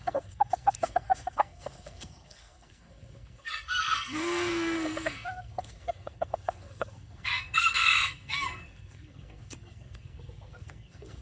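Japanese bantam chickens calling: a quick run of clucks, then a rooster crowing for nearly two seconds, then a shorter harsh call a few seconds later.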